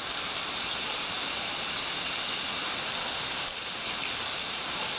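Water from a hose spraying in a steady hiss and splashing onto the grass.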